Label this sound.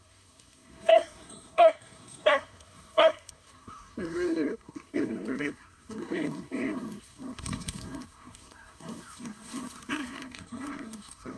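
puppy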